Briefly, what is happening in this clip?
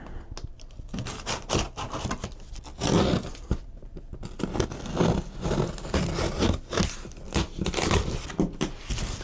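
Cardboard shipping box being opened: packing tape cut and torn away and flaps scraped and pulled apart, in irregular tearing and scraping strokes.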